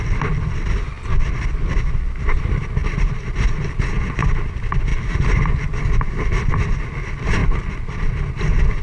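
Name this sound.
footsteps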